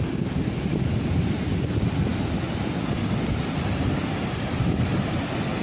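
Wind buffeting the microphone as a steady low rumble, over the wash of sea waves breaking on the shore.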